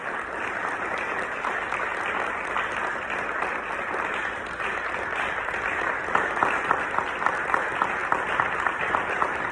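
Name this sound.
audience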